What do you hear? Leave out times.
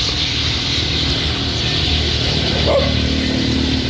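Steady high chatter, the massed chirping of a large flock of sparrows.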